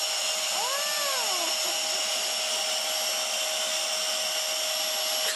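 Dyson handheld vacuum cleaner running with a steady whine while its nozzle is sucked onto a person's lips. Its sound changes abruptly near the end as the nozzle comes off. A short rising-and-falling hum is heard about half a second in.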